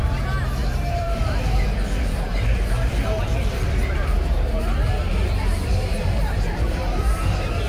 Brno Reservoir, Czech Republic | Brněnská přehrada, Brno-Kníničky, Česko - ”Ignis Brunensis“ Fireworks Competition
Festive event at Brno reservoir. Fireworks (shortened, provided by the Theatrum Pyroboli) and walk (with people) through an amusement park (by the reservoir).
Binaural recording, listen through decent headphones.
Soundman OKM Studio II microphones, Soundman A3 preamp. HRTF corrected, dynamic is lowered using multiband tool.
Jihomoravský kraj, Jihovýchod, Česko, 2 July